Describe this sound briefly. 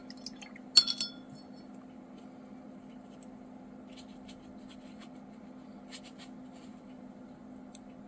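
A paintbrush clinks against a glass water jar as it is rinsed between colours.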